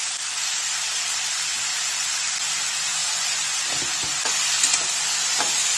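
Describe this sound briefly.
Potato pieces and green beans sizzling in hot oil in a steel kadai, a steady hiss just after they hit the oil.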